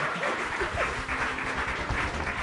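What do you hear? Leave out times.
Audience applauding, the clapping slowly fading.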